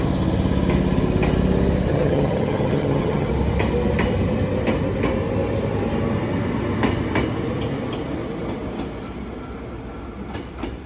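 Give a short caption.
Chichibu Railway 7800 series electric train departing.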